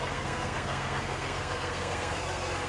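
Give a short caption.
Caterpillar C18 inline-six diesel engine running steadily at idle on a test run, with an even low hum throughout.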